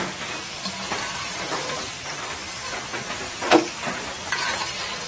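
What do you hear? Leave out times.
Potato strips deep-frying in hot oil in an iron wok, a faint steady sizzle, with a perforated metal skimmer clinking and scraping against the pan a few times.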